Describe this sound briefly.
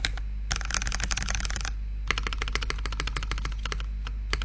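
Typing on a Prophet mechanical keyboard fitted with lubed milky-top Gateron Yellow linear switches on a polypropylene plate.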